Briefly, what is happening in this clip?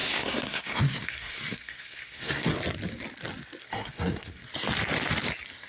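Rustling and rubbing noise from a phone being handled and carried while it records.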